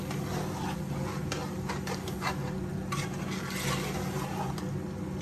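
A metal spoon scrapes and clacks against the sides and bottom of a large aluminium pot as a thick curry is stirred, in short irregular strokes. Under it runs a steady low hum.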